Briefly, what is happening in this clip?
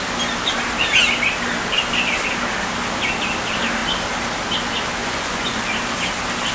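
Ducklings peeping: short high chirps, scattered and at times in little clusters, over a steady background hiss and a faint low hum.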